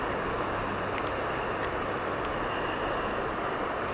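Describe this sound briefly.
Steady outdoor background rumble and hiss with a low hum, broken by a few faint ticks.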